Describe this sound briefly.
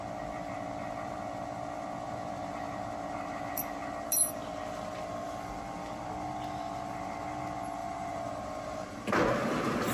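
Milling machine spindle running steadily with a boring-and-facing head fitted.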